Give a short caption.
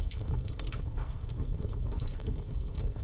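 Crackling fire: scattered sharp pops and snaps over a steady low rumble.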